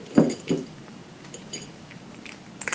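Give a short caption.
A kitten crunching dry cat kibble, with many short, irregular crunches as it bites and chews.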